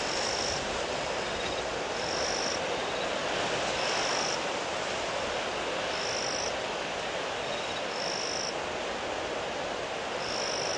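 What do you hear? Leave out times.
Strong wind blowing steadily over the microphone.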